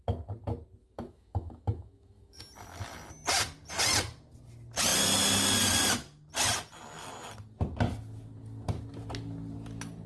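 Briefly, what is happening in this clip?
Cordless drill with a driver bit running screws into a metal electrical box cover plate.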